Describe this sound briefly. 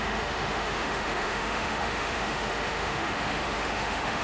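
Air ambulance helicopter running on the ground: its turbine engine runs steadily, a constant loud rumble with a steady high whine over it.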